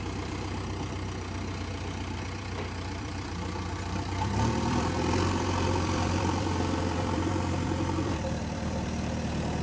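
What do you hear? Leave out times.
Engine of a tractor-type vehicle running at a steady idle, a continuous low hum. The tone shifts a few times.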